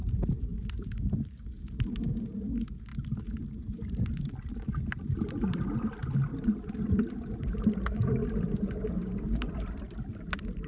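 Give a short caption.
Muffled underwater sound of sea water moving around a camera in a waterproof housing, with scattered small clicks and crackles.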